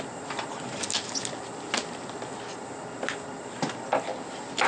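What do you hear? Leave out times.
Kitchen knife cutting large green onions on a wooden cutting board.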